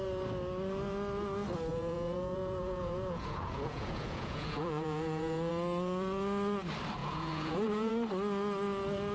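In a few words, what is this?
kart engine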